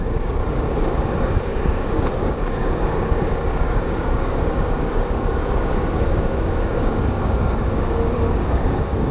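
Ducati Multistrada V4S's 1158 cc V4 engine running steadily at highway cruising speed with a constant hum, heard from the rider's seat under heavy wind rush.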